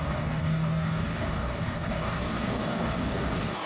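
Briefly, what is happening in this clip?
Power tools running.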